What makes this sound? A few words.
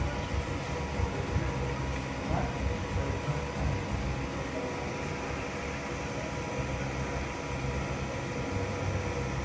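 hum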